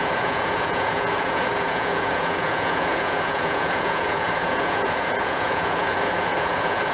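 Metal lathe running steadily with a vented brake rotor spinning in its chuck: an even motor-and-gear hum with a faint high whine.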